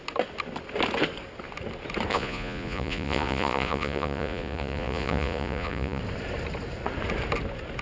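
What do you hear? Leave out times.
Mountain bike rolling fast down a dirt forest trail.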